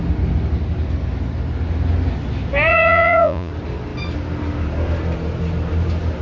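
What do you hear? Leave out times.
Domestic cat meowing.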